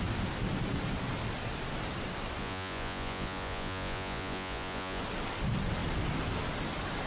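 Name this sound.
rain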